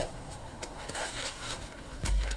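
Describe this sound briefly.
A knife slicing through food held in the hand.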